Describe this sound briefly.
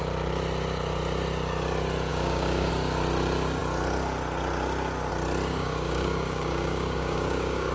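Honda small engine on a pressure washer running steadily, with the pump not pumping water.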